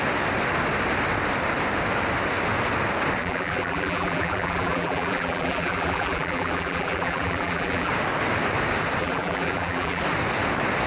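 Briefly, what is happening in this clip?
Steady, loud rushing of airflow over an onboard camera carried by a flying RC plane, an even noise with no distinct events or changes.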